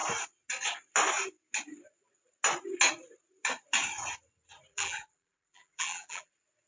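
Long metal spatula scraping and knocking against a metal kadhai while stirring frying onions: short strokes in an uneven rhythm, about two a second.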